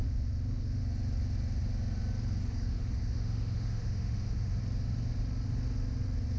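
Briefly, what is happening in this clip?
Harley-Davidson CVO ST motorcycle's V-twin engine under way.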